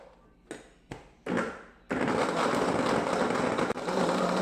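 A few knocks, then about two seconds in an electric blender starts and runs steadily at speed with a motor hum, blending siriguela (purple mombin) fruit with water to loosen the pulp from the seeds.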